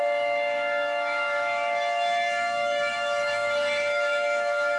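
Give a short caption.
Outdoor tornado warning siren sounding a steady tone that holds its pitch, with several notes heard together, signalling a tornado warning.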